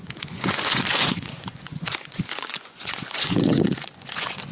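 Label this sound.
rustling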